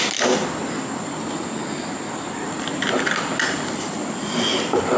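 A few small clicks and taps of an Allen key and metal parts being handled against a rifle stock while a sling swivel stud is done up, with a couple of sharper clicks at the start and a few fainter ones about three seconds in.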